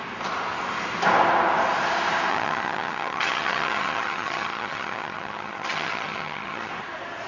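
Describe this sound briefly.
Ice hockey play on the rink: several sharp knocks and bangs of puck, sticks and boards over a steady hiss of rink noise.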